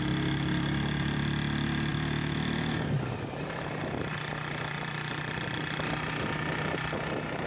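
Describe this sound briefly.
Motorcycle engine of a Philippine tricycle running steadily while riding, heard from inside the sidecar along with road noise.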